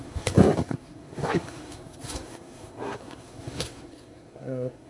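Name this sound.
handling noise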